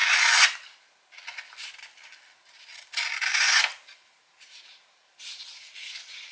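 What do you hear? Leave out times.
Thin steel blade of a Sanrenmu 7129 folding knife slicing through a sheet of paper again and again in a sharpness test. Each cut gives a scratchy hiss.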